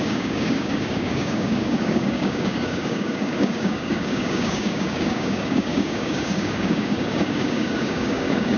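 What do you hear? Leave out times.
Container freight wagons rolling past at steady speed: a continuous heavy rumble from the wheels on the rails, with the clickety-clack of the wheels over the rail joints.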